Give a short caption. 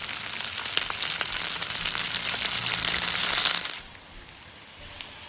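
Hot oil sizzling and crackling loudly as hake steaks fry in a grill pan.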